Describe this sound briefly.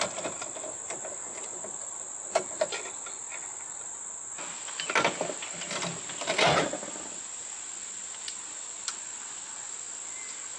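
A steady, high-pitched insect chirring, with scattered sharp clicks, knocks and rattles of wires and wire nuts being handled and untwisted at a metal electrical box.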